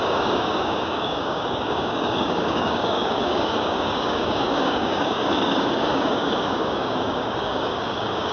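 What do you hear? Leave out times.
Freight train of autorack cars passing at close range: steady, loud noise of steel wheels rolling on the rails.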